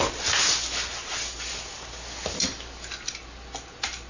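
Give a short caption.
Clicks and light clatter of a small cardboard box and a box cutter being handled on a tabletop.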